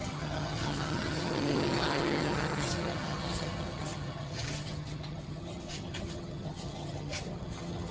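A motor vehicle's engine running with a steady low hum, swelling louder about one and a half to two and a half seconds in as it passes.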